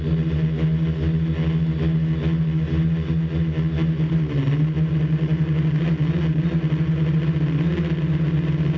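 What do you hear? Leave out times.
A quadcopter's motors and propellers buzz steadily in flight, heard close up from a camera on board.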